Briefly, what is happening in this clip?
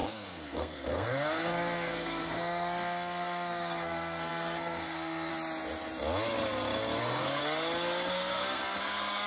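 A two-stroke chainsaw revs up and runs at high speed cutting through a wooden panel.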